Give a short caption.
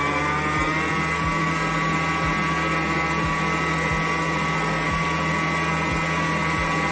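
Electric stand mixer motor running at speed with a steady whine, its beater working butter-and-egg cookie dough in a stainless steel bowl.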